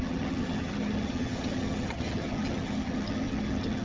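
Steady low mechanical drone of kitchen machinery running, with a few faint light ticks from a metal spoon stirring melting butter and garlic in a stainless steel pan.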